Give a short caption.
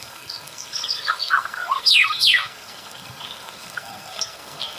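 Golden-winged cacique (tecelão) singing.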